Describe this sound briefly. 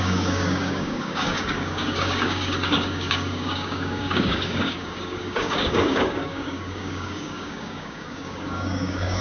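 Sumitomo SH490 excavator's diesel engine running with a steady low drone.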